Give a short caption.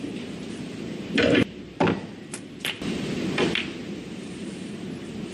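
Snooker balls clicking during play.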